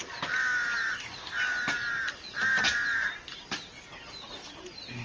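A crow cawing three times, each caw lasting under a second with short gaps between.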